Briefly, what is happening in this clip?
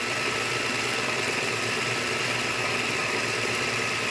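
Electric mini food chopper running, its blade grinding raw beef into a paste for meatballs. A few light clicks and knocks come as it is assembled.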